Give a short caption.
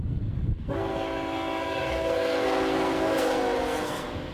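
Diesel freight locomotive's air horn sounding a chord: a short blast.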